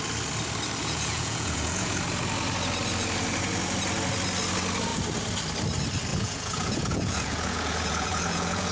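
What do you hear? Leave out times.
Diesel farm tractor engine running steadily as it pulls a soil-laden trolley along a rough dirt track.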